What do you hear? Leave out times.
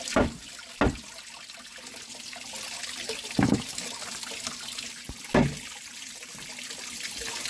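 Water running and splashing, as at a tap or washing basin.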